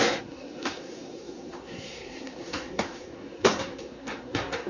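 Scattered light clicks and knocks from a pen and small objects handled at a desk, spaced irregularly about half a second to a second apart, over a faint steady hum.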